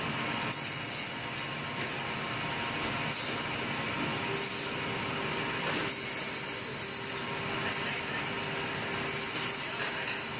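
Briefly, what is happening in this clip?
Large vertical meat bandsaw running steadily while its blade cuts lamb carcass through bone and meat, each of the repeated cuts bringing a brief high-pitched rasp.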